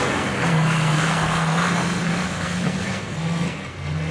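Nissan Patrol Y60 off-road SUV's engine running at steady revs as the car slides sideways over snowy ground, with a hiss of tyres and thrown-up snow and mud under it.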